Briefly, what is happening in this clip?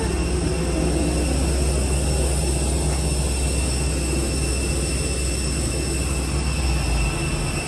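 Steady machinery noise of a parked airliner heard at its boarding door: several high steady tones over a heavy low rumble.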